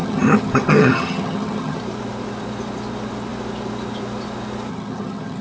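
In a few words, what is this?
voice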